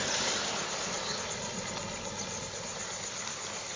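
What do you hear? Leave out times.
Outdoor ambience beside still water.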